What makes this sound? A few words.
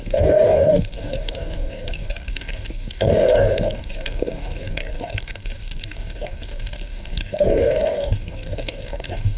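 water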